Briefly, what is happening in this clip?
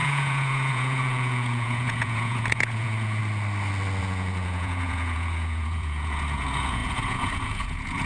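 Racing kart's engine heard from onboard at speed, its pitch rising and falling as the throttle comes on and off.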